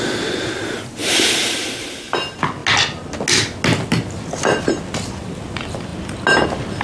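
A hatchet splitting kindling wood: a string of sharp, irregularly spaced knocks, about one every half second, the loudest a little under three and a half seconds in. A brief rushing hiss comes before them, near the start.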